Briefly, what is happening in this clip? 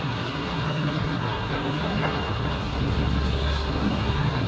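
An engine or motor running steadily.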